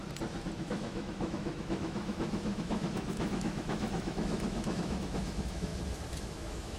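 Steam locomotive approaching with a train of coaches, its exhaust beating in a quick regular rhythm, with short clicks from the wheels on the track.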